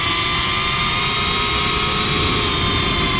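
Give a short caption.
Geprc CineLog 35 cinewhoop's brushless motors and propellers whining in flight, picked up on board with wind rush beneath. The whine is steady.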